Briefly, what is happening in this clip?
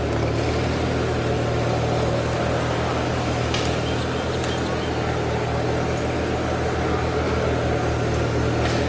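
Steady low drone of an engine running without change, with a few faint ticks over it.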